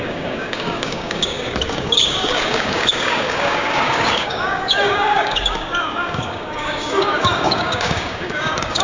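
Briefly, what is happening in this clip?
Live gym sound at a basketball game: a hubbub of many crowd and player voices, with a basketball bouncing on the hardwood court now and then.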